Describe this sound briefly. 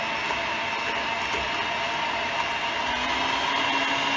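Electric hand mixer running, its beaters whipping eggs in a stainless steel bowl.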